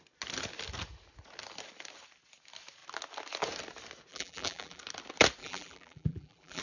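Crinkling and tearing as a mailing package is opened by hand, in irregular bursts, with a sharp click about five and a half seconds in.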